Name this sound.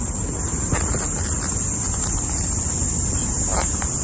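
insects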